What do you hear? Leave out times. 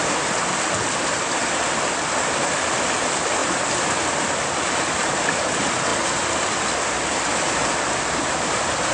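Fast river water rushing over a shallow whitewater rapid: a steady, even wash.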